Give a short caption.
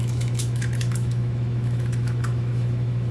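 Eggs tapped and cracked against the rim of a stainless steel mixing bowl: a scatter of sharp taps and shell cracks.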